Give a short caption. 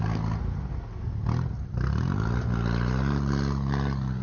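Off-road vehicle engine accelerating under load.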